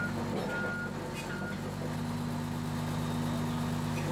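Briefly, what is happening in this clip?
Komatsu D85EX-15 bulldozer's six-cylinder diesel engine running steadily, its note shifting slightly a few times.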